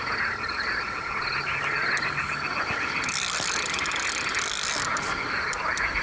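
Fishing reel being wound, its mechanism clicking, with a hiss of about two seconds starting about two and a half seconds in. Frogs croak steadily in the background.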